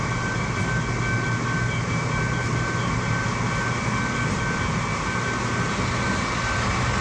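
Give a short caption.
O gauge model passenger train rolling past close by: a continuous rumble and clatter of its wheels on the rails, with a low steady hum underneath.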